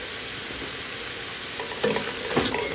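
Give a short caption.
Chopped carrots and celery sizzling in a stainless steel pot, a steady hiss.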